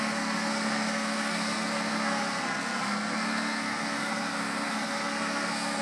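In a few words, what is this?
truck engine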